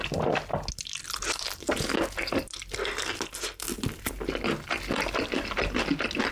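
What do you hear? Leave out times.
Close-miked crunching and chewing of crispy fried chicken: dense crackles of the fried crust breaking between the teeth.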